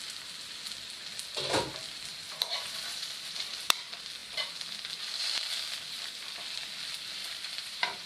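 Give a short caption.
King oyster mushrooms sizzling as they fry in a pan, with a metal spoon knocking and scraping against the pan as they are stirred.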